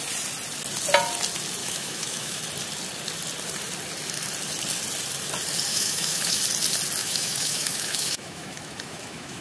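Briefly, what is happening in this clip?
Bacon sizzling steadily in a cast iron grill pan.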